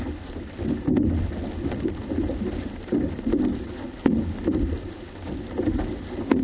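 Outrigger canoe paddles catching and pulling through the water in a rhythmic series of splashing strokes, with a few sharp knocks among them and a steady low rumble underneath.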